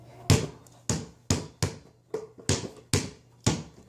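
Basketball being dribbled by hand, about nine sharp bounces at roughly two a second in an uneven rhythm.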